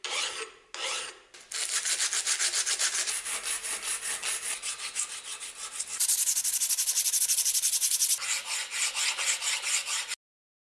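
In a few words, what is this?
file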